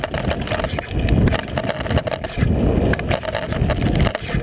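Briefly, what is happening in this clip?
Mountain bike rolling fast down a loose gravel and dirt trail, picked up by a seatpost-mounted GoPro right above the rear tyre.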